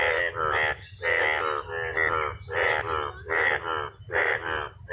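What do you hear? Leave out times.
A chorus of frogs calling from a rain-filled pond.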